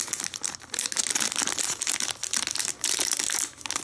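Thin clear plastic bag crinkling and crackling in quick irregular bursts as two dry-erase markers are worked back into it.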